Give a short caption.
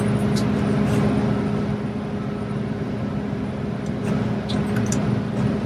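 John Deere 70 Series combine engine running steadily at high idle, heard from inside the cab.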